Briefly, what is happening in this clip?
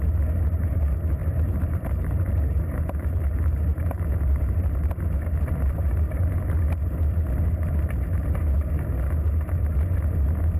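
Wind buffeting the microphone of a bicycle-mounted GoPro camera while riding, a loud steady low rumble.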